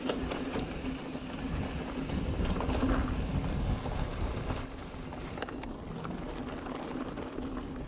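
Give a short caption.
2021 Giant Trance X mountain bike rolling fast down a dirt trail: tyres rumbling and crunching on loose dirt, with frequent rattles and knocks from the bike over bumps and a steady buzz from the rear hub as it coasts.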